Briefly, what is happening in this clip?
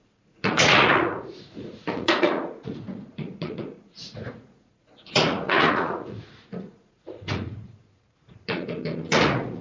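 Table football (foosball) play: the ball and rod-mounted figures clacking and the rods knocking against the table, in irregular sharp knocks with a few much louder bangs from hard shots.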